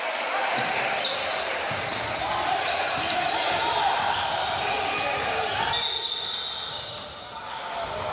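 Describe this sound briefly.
Basketball game in an echoing gym: indistinct shouting and chatter from players and spectators, with a ball bouncing on the hardwood floor.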